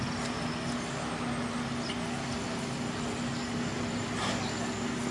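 Lattice-boom crane's engine running at a steady pitch while it holds a load on its hook.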